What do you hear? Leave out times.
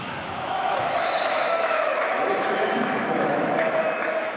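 Indoor volleyball play in a large echoing sports hall.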